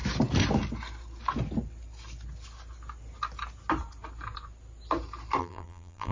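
Scattered light clicks and knocks of a plastic pressure-switch cover being handled and fitted onto a well-pump pressure switch.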